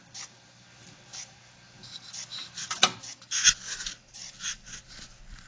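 Light clicks and scratchy rubbing from the vintage Philips record player's tone arm and changer mechanism being handled, over a low steady hum; a deeper rumble comes in about three and a half seconds in.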